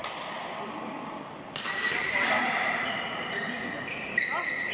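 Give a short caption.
Badminton rally in a large hall: repeated sharp racket strikes on the shuttlecock, players' shoes squeaking and stamping on the court mat, and voices, all echoing.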